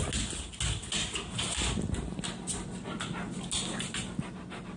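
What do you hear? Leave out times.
Two Great Pyrenees playing rough: short dog noises and scuffling come in irregular bursts.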